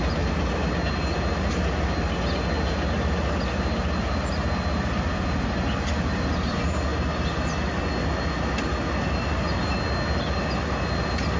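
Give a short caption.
KiwiRail DL-class diesel-electric locomotive hauling a freight train slowly round a curve: a steady low engine rumble.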